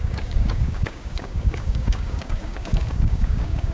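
A runner's footsteps on pavement, even slaps at about three a second, over a low rumble.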